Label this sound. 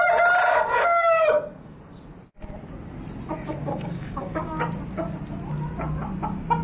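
rooster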